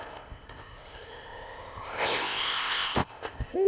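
Brushless 1/16 RC car running fast on asphalt: a loud rush of motor and tyre noise for about a second, cut off by a sharp knock as it hits the jump. A man's "Ooh" starts near the end.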